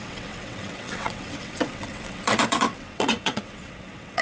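Spatula stirring in a non-stick cooking pot and knocking against it in two quick clusters of sharp clacks, then a glass pot lid clinking as it is set on. A steady low hum runs underneath.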